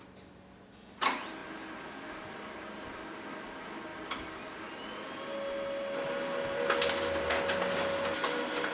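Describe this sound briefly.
Samsung ML-2545 laser printer waking up and printing a page: a few soft clicks.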